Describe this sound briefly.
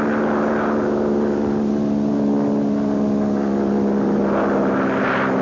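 Propeller airplane engine droning steadily in flight.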